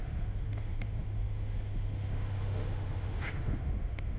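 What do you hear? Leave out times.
Honda CB750F's air-cooled inline-four engine running steadily while riding, its pitch drifting only a little, with wind noise on the microphone.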